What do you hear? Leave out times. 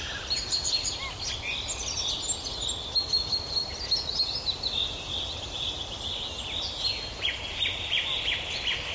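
Forest ambience of many birds chirping and trilling, calls overlapping and repeating throughout, over a steady low rumble.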